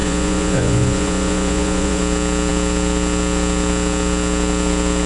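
Steady electrical mains hum in the hall's sound system, a constant buzz made of several steady tones, with a brief low murmur about a second in.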